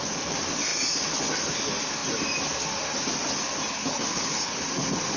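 Merseyrail electric commuter train running at speed, heard from inside the carriage: a steady rumble of wheels on the rails. A brief high hiss comes about half a second in, and a couple of louder knocks come near the end.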